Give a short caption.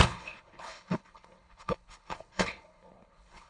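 Roundhouse kicks landing shin-first on a hanging heavy bag: a few sharp thuds.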